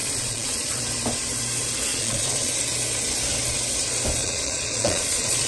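Shredded cheddar cheese faintly sizzling as it is sprinkled into a hot stainless-steel pot to melt and crisp. It is a steady hiss with a few soft taps.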